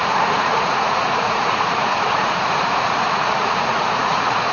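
Steady rush of flowing water, a mountain river running over rocks, as an even hiss with no change in level.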